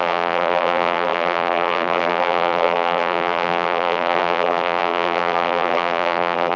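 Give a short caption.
Small shallow stream flowing and babbling over rocks in a steady, even rush, with water spilling over a snow-covered rock.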